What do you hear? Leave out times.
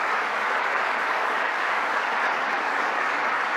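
Large audience applauding.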